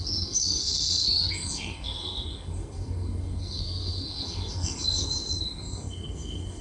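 Several wild birds calling and singing, faint overall, with a cluster of chirps loudest about a second in and a thin high whistled note held for about a second near the end. A low steady rumble runs underneath.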